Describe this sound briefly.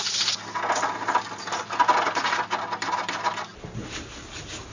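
A plastic razor blade scraping softened adhesive residue off a car door's painted panel.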